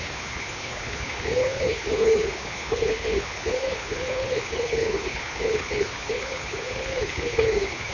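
A pigeon cooing faintly: a run of soft, rounded coos in repeated phrases, starting about one and a half seconds in and carrying on to the end.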